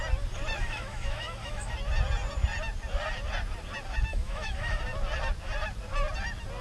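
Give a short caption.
A flock of geese flying over, honking continuously with many overlapping calls.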